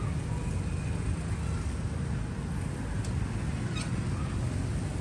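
Busy street ambience: a steady rumble of passing traffic with faint voices.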